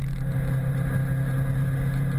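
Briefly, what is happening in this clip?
Motorcycle engine heard from a camera mounted on the bike, under constant wind rush.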